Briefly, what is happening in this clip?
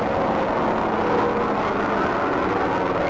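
Propeller fighter planes' piston engines drone steadily on an old film soundtrack.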